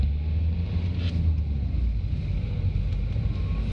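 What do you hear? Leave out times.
Car engine and road noise heard from inside the cabin while driving: a steady low rumble, with the engine note shifting a few times as the car changes speed.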